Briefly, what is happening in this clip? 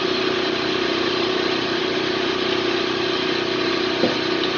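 A steady mechanical hum with scattered knocks.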